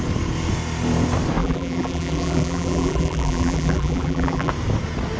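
Wind buffeting the microphone over a boat's motor running steadily on choppy water.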